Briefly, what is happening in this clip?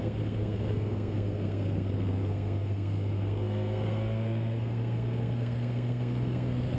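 Formula Basic single-seater race car's engine running hard on a lap, heard from the car itself.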